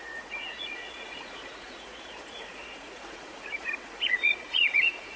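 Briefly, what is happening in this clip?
Birds chirping in short bursts of quick, high notes, with pauses between the bursts, over a soft steady hiss of outdoor background noise.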